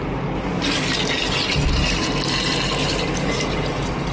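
Water running, as from a tap: a steady hiss that starts abruptly about a second in and eases off near the end, with a low thump near the two-second mark.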